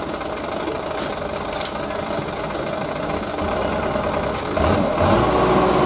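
Diesel engine of a bogged-down dump truck running at idle, then revving up and louder about four and a half seconds in.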